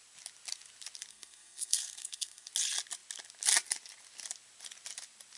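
Foil wrapper of a trading-card pack crinkling and tearing as it is ripped open by hand: a quick run of sharp, irregular crackles starting about half a second in, loudest in the middle.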